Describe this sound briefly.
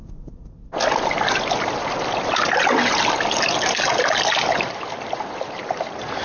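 Water trickling and splashing around a large conch shell held in shallow river water.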